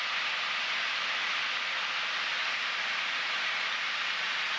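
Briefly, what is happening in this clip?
Steady cabin noise of a single-engine light aircraft in flight: the engine and propeller drone mixed with a hiss of rushing air, holding even throughout.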